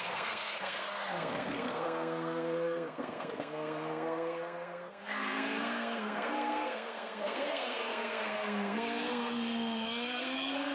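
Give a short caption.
Rally car engines revving hard, pitch rising and dropping through gear changes as the cars brake for and power out of tarmac corners. Several cars are heard one after another, the sound changing abruptly between them.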